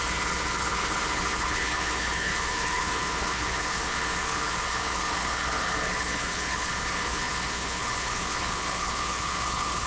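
Built-in pump of a Fieldpiece SDMN6 manometer running faintly with a steady whine of several high tones over a low hum, as the vacuum on the pressure switch is stepped down. The tones shift slightly in pitch as the reading falls.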